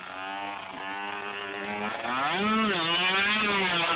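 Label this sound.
engine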